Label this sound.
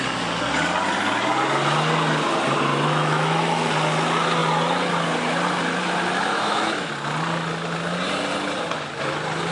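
car engine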